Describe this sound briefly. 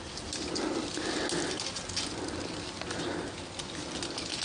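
Rustling of brush and dry leaves with scattered light clicks and scrapes as a long snake-handling pole is worked among rocks and branches.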